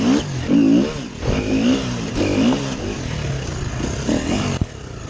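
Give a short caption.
Off-road dirt bike engine revving hard and easing off again and again as the rider works the throttle and shifts over rough sandy trail.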